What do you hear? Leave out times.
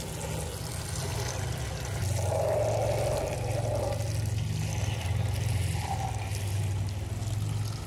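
A jet of water from a hose splashing over a toy tanker truck, a steady rush and spatter, with a low hum under it for much of the time.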